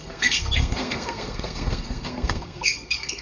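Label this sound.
lovebird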